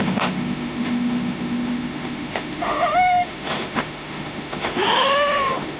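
A cat meowing twice, faintly: a short call about two and a half seconds in, then a longer one about four and a half seconds in that rises and falls in pitch. A single sharp click comes shortly after the start.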